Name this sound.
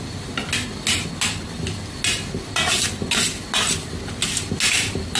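ladle and pot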